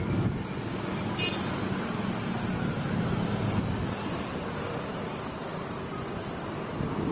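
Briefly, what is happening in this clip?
Boeing 737-800 jet engines at takeoff power as the airliner climbs away, the engine whine falling in pitch.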